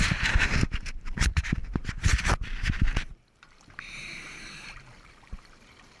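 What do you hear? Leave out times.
Scuba regulator heard underwater.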